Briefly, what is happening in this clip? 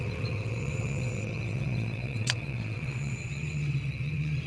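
Insects trill steadily in a high, even pulsing chirr over a low steady drone.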